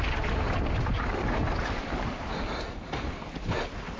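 Downhill mountain bike riding fast down a dirt trail: wind rushing over the microphone, tyres rolling over dirt and rocks, and the bike rattling and knocking over bumps. It gets somewhat quieter about halfway through.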